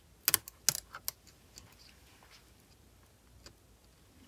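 A few sharp clicks and taps from fingers pressing and handling the replacement battery cells in a MacBook Pro's chassis, all within the first second and a half.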